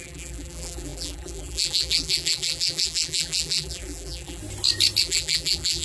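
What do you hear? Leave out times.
Caged ciblek sawah, a small prinia, singing.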